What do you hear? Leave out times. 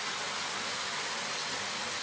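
Automatic snack packaging line running, a loud, steady, dense machine noise.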